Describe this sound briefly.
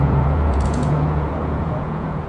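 Low rumble of a train hauled by the steam locomotive 60163 Tornado, heard as it climbs away into the distance.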